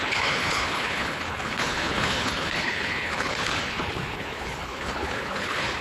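Ice hockey sticks clacking against the puck and ice, with skates scraping, in an indoor rink. About half a dozen sharp knocks stand out over a steady noise, several of them in quick succession at the start.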